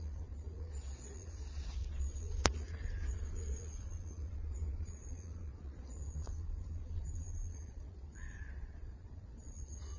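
Birds calling: a small bird repeats a short, high, falling chirp about once a second, with two harsher, lower calls, over a steady low rumble. A single sharp click about two and a half seconds in.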